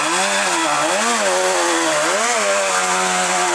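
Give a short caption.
Two-stroke rally car engine at hard revs, its pitch climbing and falling over and over.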